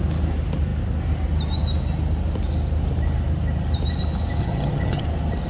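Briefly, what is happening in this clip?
Outdoor background noise: a steady low rumble.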